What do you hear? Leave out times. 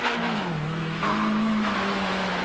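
Toyota AE86 Corolla hatchback engine revving up and down as the car is drifted, its pitch rising and falling through each corner. The tyres squeal in three long stretches while the car slides sideways.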